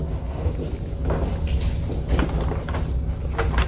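Dry-erase marker writing on a whiteboard: faint, short scratchy strokes at irregular intervals over a low steady room hum, with a sharp knock right at the start.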